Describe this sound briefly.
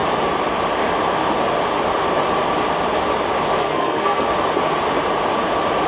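Steady mechanical drone of idling truck engines and fuel-pump machinery, with a faint steady high whine over it.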